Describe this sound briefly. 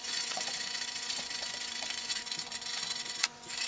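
Steel wool rubbed over the varnished wood of a quilt rack, stripping the old varnish.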